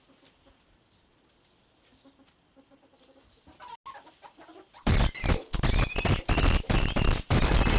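Two ferrets fighting, a hob attacking a jill: very loud, shrill squealing and screeching starts suddenly about four and a half seconds in and goes on in rapid, broken spurts, after a quiet start.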